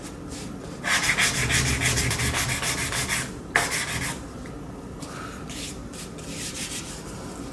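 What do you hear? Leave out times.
Sandpaper wrapped on a block, 240-grit, rubbed rapidly back and forth along the edges of a small wooden octagonal base to chamfer its corners. There are two spells of strokes.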